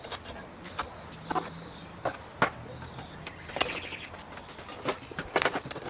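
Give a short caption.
Irregular light metallic clicks and taps from a lawnmower's height-adjustment bar and its pins and clips as they are handled and fitted at the deck, about a dozen scattered knocks.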